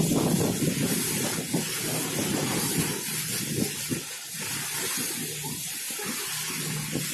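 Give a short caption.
Wind buffeting the microphone and river water rushing past a fast-moving boat running through rapids.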